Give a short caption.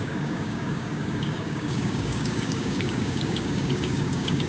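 Shredded taro deep-frying in hot oil in a wok: the oil sizzles and crackles.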